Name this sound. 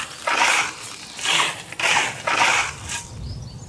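shovel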